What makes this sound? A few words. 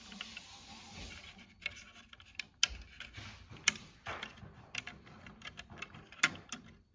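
thermostat wallplate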